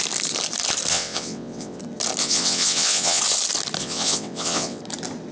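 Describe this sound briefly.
Foil wrapper of a 2011 Bowman Platinum trading-card pack being torn open and crinkled in two spells.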